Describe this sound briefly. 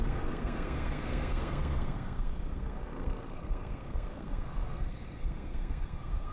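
Wind and road rumble on a bicycle-mounted action camera while riding. Motor vehicles pass close by.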